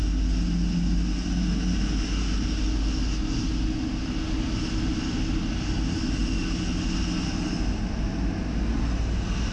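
Engine and road noise heard from inside the cab of a moving vehicle: a steady low rumble.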